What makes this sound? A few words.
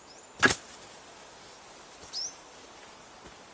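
log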